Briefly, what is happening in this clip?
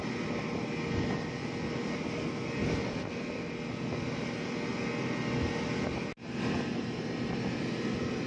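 Twin Yamaha 200 hp four-stroke outboard motors running at speed, a steady engine drone over the rush of water and spray from the wake.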